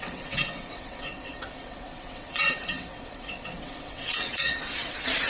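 Pliers clinking and scraping on the metal nut and terminal of a spring heater coil as it is tightened, with a few sharp metallic clicks; near the end the pliers are put down with a clatter.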